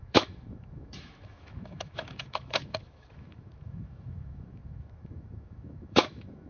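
Bolt-action spring airsoft sniper rifle, a DIY-built SSG96, fired twice: two sharp snaps about six seconds apart. Between them comes a rattle and a quick run of clicks as the bolt is worked to recock it.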